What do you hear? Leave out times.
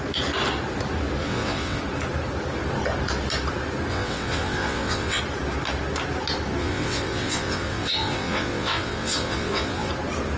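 Low steady hum with scattered faint clicks and taps, irregularly spaced, from a person's hands and mouth as he signs; no speech.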